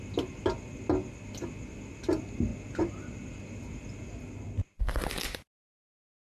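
Scattered light taps and clicks of kitchen utensils at a counter over a faint steady hum. About five seconds in the sound cuts out completely, and a short, loud burst of noise breaks in.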